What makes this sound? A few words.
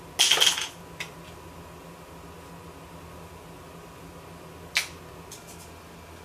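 faucet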